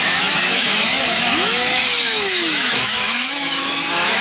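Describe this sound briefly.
Several 5th-scale gas RC off-road trucks' small two-stroke engines revving up and down at once, their pitches repeatedly rising and falling as they race.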